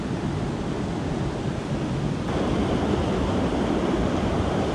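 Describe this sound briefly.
Steady rush of a rocky mountain stream, water tumbling over a small cascade.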